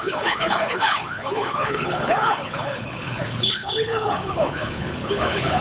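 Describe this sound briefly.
Crowd of protesters shouting over one another at riot police.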